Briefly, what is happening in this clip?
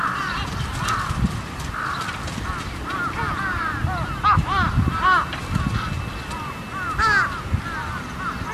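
A flock of crows cawing over and over, many short arched calls overlapping.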